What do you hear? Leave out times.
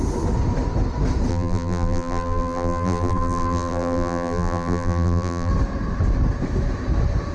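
Mumbai suburban electric local train accelerating, heard from an open doorway: its traction motors whine.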